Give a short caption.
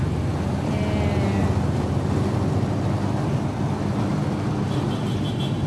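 Electric sugarcane juice press running steadily, its steel rollers crushing cane stalks, over the steady noise of street traffic.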